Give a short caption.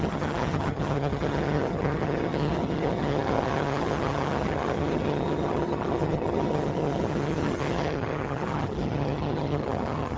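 Steady rush of wind buffeting the microphone at speed during a downhill skateboard run, with a few short knocks along the way.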